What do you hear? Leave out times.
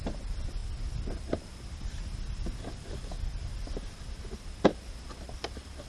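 Plastic stacking planter pots knocking against each other and the pole as they are fitted onto a hydroponic tower.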